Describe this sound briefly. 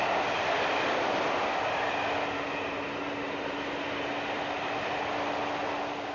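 A fishing boat's engine running with a steady hum under the rush and splash of rough seas breaking against and over the hull.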